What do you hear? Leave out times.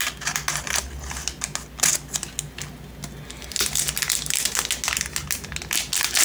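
Trading cards flipped through by hand give faint scattered clicks.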